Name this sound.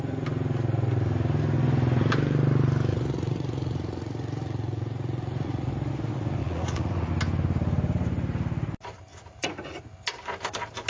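motor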